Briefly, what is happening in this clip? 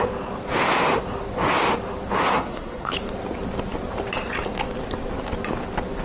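A man chewing a mouthful of tender braised oxtail.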